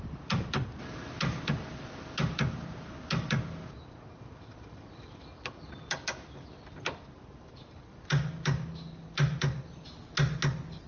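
Ratchet head of a torque wrench clicking as it is swung back and forth on a transmission-mount nut being torqued to 28 foot-pounds: sharp clicks, mostly in pairs about once a second, with a sparser stretch in the middle.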